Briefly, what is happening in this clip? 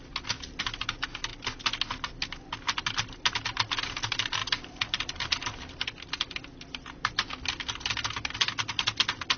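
Fast typing on a computer keyboard: a quick, continuous run of key clicks with a few brief pauses.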